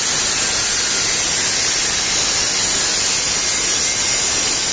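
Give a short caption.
Handheld electric angle grinders grinding and shaping Narmada river stone, a steady, unbroken high-pitched hiss of the discs on the rock.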